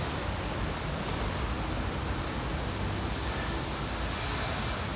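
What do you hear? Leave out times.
Steady street traffic noise from a busy city avenue, cars passing with a low engine rumble.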